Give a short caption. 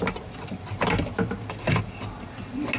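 Irregular clicks, knocks and plastic rattles as a car's fuel pump module and its plastic lock ring are handled and seated in the fuel tank opening, over a steady low hum.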